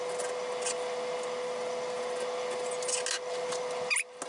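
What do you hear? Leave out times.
Aluminium foil crinkling and rustling in scattered short bursts as a foil pack is pulled open on a metal baking pan, over a steady low hum.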